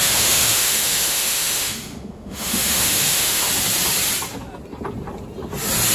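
Peckett 0-4-0 steam locomotive letting off steam in three long, loud hisses of about two seconds each, with short gaps between them.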